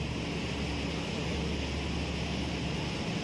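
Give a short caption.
Steady drone of a passenger ferry underway: engine hum mixed with the rush of wind and water.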